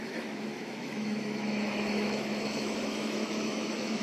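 Steady mechanical hum holding one constant low tone over a background hiss, from machinery running while a tram car is drawn onto a low-loader trailer.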